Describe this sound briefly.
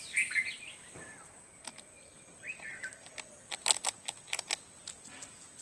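Birds chirping on and off in short calls, over scattered sharp clicks and a steady high-pitched whine.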